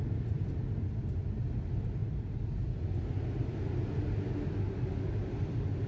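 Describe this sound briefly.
Steady low rumble of a car driving along a city street, heard from inside the cabin: engine and tyre noise.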